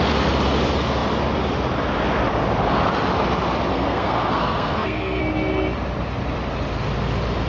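Road traffic on a wet road: a steady hiss of tyres and engines as cars pass, with wind on the microphone. About halfway through, it switches abruptly to a quieter background with two short beeping tones.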